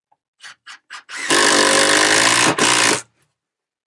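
Cordless drill driving a screw into wood framing: a few faint ticks, then one steady run of the motor for just over a second, a brief stop, and a short second burst to seat the screw.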